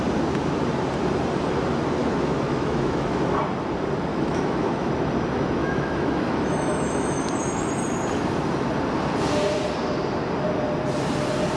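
Steady rumble of transit vehicles in an underground streetcar and bus station, with a Bombardier Flexity streetcar rolling past the platform at the start. Two long hisses of released air come about eight and a half and eleven and a half seconds in.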